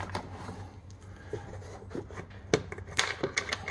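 Plastic push-pin clips and hard plastic dash trim being handled and pressed into place by hand: scattered clicks and taps with some rubbing, including a quick run of clicks about three seconds in.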